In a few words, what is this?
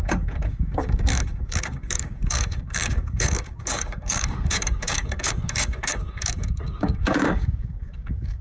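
ratchet wrench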